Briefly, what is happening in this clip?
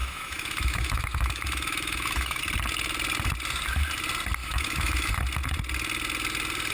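Go-kart engine running at racing speed, its revs rising and falling through the corners, picked up close by a camera mounted on the kart. Irregular low buffeting from wind and jolts on the microphone runs under it.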